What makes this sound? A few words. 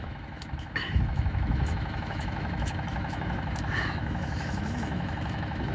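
engine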